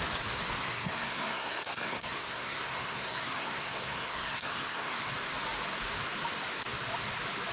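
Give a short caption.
Steady rushing of a shallow stream.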